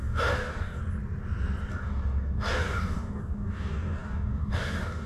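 A man breathing hard, catching his breath after heavy leg training: three deep, noisy breaths about two seconds apart, over a steady low hum.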